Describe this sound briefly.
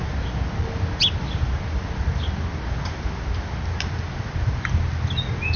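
Wild birds chirping: scattered single chirps.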